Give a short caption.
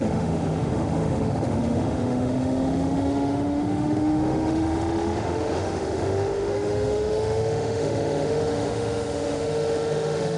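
Super stock 4x4 pulling truck's engine at high revs under load while pulling the sled.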